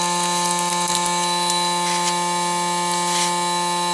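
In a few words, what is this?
electrical hum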